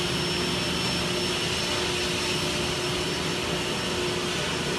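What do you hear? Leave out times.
SCM Sigma beam saw running without cutting.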